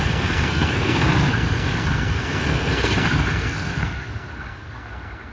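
An Intercity Notte passenger train hauled by an E402B electric locomotive passing, its wheels running loudly over the rails with a gently falling whine. The sound fades from about three and a half seconds in as the end of the train goes by.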